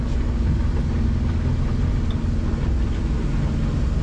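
Yamaha F150 four-stroke outboard running at a steady cruising speed, mixed with hull and water noise, heard from the helm of the moving boat.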